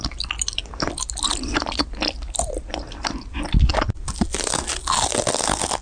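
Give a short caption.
Close-miked mouth eating sounds: biting, crunching and chewing of gummy candy and other sweets, many small clicks and smacks close together.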